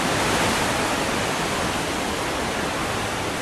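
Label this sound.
wind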